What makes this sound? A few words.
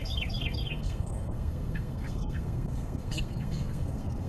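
bird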